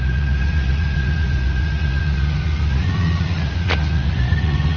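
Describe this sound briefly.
Jeep Grand Cherokee ZJ's straight-piped 318 (5.2 L) V8 working at low speed up a steep dirt trail: a steady deep exhaust rumble.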